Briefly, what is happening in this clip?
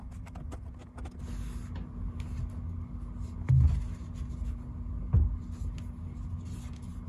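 Womier K87 keyboard case, stripped of its switches, being handled and turned over on a desk mat.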